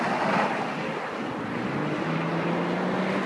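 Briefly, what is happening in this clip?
A car passing close by.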